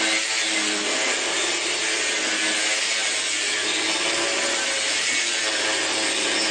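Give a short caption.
Electric angle grinder with a thin cut-off wheel cutting through steel plate.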